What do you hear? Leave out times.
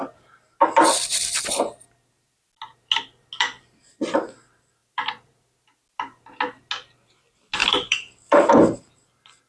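A string of short metal clicks and clanks as spanner wrenches are fitted onto a CNC router spindle's collet nut and flats for a bit change.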